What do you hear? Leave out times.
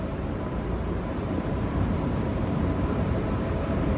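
ICE high-speed train pulling into a station platform.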